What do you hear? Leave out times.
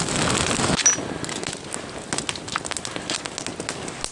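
Small campfire of birch bark and twigs crackling.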